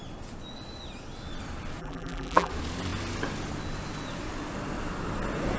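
Cars passing on a street, tyre hiss and engine rumble swelling toward the end as a minivan draws alongside. A few bird chirps near the start and a sharp click or two in the middle.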